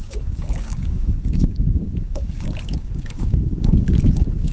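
Wind buffeting the microphone as a strong uneven low rumble, with faint small splashes of water lapping at a small boat's hull.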